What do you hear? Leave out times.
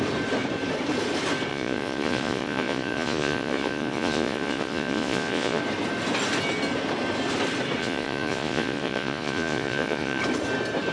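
Double-stack intermodal well cars of a freight train rolling past at speed: a loud, steady rumble of steel wheels on rail with regular clacks. A thin, steady high-pitched tone sounds over it throughout.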